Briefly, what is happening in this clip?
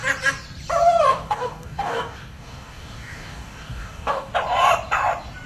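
Domestic chickens clucking.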